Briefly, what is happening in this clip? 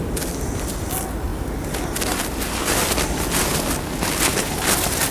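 Footsteps crunching in snow.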